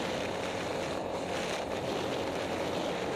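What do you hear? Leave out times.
Yamaha Grizzly ATV's single-cylinder four-stroke engine running steadily while cruising, holding an even level without revving up or down.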